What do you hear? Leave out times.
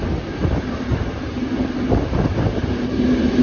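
Train coaches running along the track: wheels clattering over rail joints in irregular clicks over a steady rumble, with a low hum that comes and goes.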